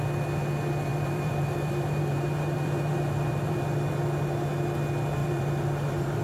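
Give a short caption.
GE H80 turboprop engine and propeller of a DHC-3 Turbine Otter seaplane running while it taxis on the water, heard from inside the cockpit: a steady drone with a thin high whine.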